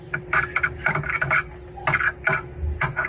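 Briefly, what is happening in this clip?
Cordless drill driving the screws that hold a faucet's valve bodies under a sink. It runs in short bursts.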